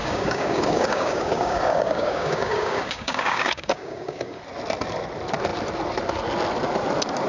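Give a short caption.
Skateboard wheels rolling over smooth concrete.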